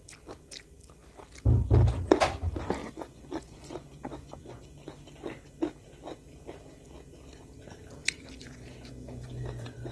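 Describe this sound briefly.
Close-miked eating: crunchy bites of raw sawi (napa cabbage) leaves and chewing, heard as short, irregular crunches.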